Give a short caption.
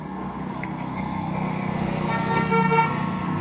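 Road traffic passing, its engine and tyre noise growing louder.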